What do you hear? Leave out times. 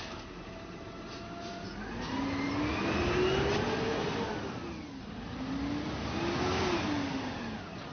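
Automated side-loader garbage truck's diesel-style engine revving up and easing off as it pulls ahead between curbside carts.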